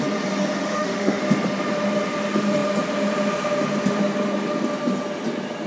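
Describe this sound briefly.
Rolling-highway freight train, led by ÖBB class 1116 electric locomotives, passing close by.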